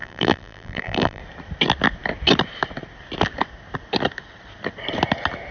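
Irregular sharp crackles and scrapes, a few a second, from a man crouched on the ice at a tip-up, hand-lining fishing line in through the hole.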